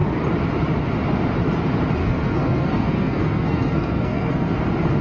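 Cabin noise of an N700-series Shinkansen running at speed, heard from inside the Green Car: a steady low rumble and rush with no breaks. A faint steady high whine joins near the end.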